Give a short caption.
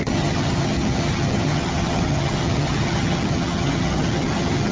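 Steady, loud rushing roar of a waterfall, heaviest in the low rumble.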